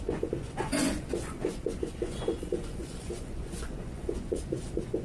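Whiteboard marker writing an equation, giving short squeaks and taps several times a second as each stroke is drawn.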